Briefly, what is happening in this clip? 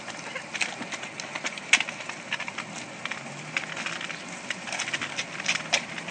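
Footsteps of several people walking on a wet paved path.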